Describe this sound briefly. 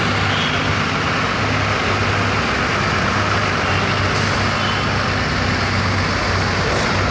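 Large truck engine idling steadily, a low hum under outdoor noise, with a few short knocks over it.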